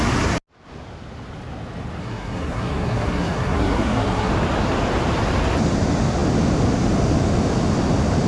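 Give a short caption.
Rushing water of a rocky mountain stream running fast after rain, a steady loud wash.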